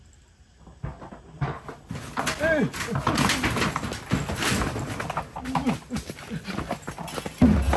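A scuffle at a corrugated-metal shack door: clattering and knocking of metal and a plastic bucket being shoved out, with a short wavering cry about two and a half seconds in and a loud thump near the end.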